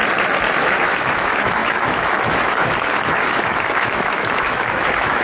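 A large audience applauding steadily: dense clapping from many hands.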